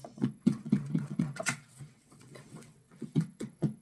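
Handling noise from a Philips Airfryer XXL being opened: a quick run of dull plastic knocks and clicks, with a sharper click about one and a half seconds in and more knocks near the end.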